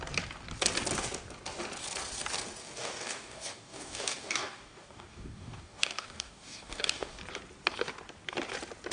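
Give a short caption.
Bull terrier biting and dragging a large empty plastic water bottle: the thin plastic crinkles and crackles in irregular bursts.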